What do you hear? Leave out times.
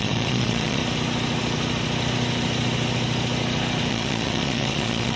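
Small gasoline engine of a Timbery M100 portable band sawmill running steadily.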